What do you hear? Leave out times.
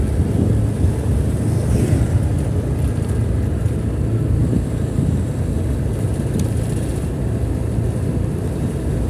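Motorcycle engine running steadily while riding, a continuous low hum with road and wind noise.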